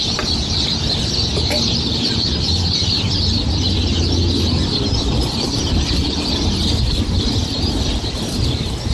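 Mobility scooter running slowly in its low-speed turtle setting: a steady high hum from the drive over a low rumble from the wheels.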